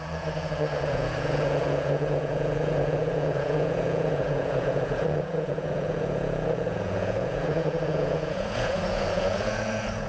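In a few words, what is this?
drone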